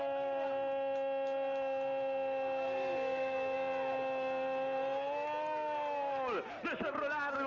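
A Spanish-language radio football commentator's drawn-out goal shout: one long, loud "gooool" held on a single pitch. It swells slightly and then drops off about six seconds in, and quick talk follows.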